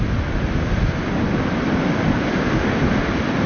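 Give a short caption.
Wind blowing steadily through snow-laden evergreen trees, a steady rushing hiss with a low rumble of wind buffeting the microphone.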